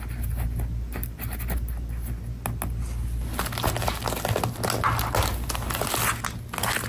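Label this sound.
paper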